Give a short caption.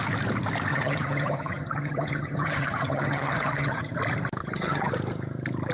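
Water splashing and trickling against the side of a small outrigger boat as a piece of plywood is stroked through it by hand as a paddle, in many small irregular splashes. A steady low hum runs underneath.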